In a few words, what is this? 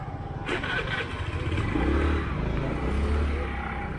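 motor scooter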